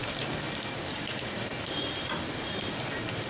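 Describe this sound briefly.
Spinach leaves in gram-flour (besan) batter deep-frying in hot oil, a steady sizzle full of small crackling pops.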